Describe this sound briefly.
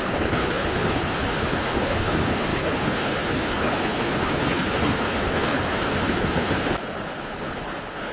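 Fast mountain river rushing over rocks: a steady, dense roar of white water.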